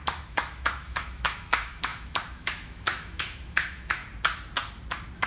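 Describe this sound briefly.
Percussive massage (tapotement): the masseuse's hands, palms pressed together, striking a person's back and hip through cloth, each strike a sharp clap.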